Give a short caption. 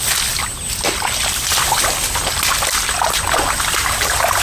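Bare feet wading through shallow muddy floodwater.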